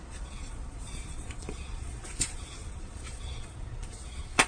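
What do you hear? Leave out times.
Low steady rumble on the microphone with a few sharp clicks and taps.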